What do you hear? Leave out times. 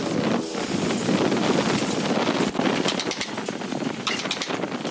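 Pneumatic brad nailer firing into a wooden frame.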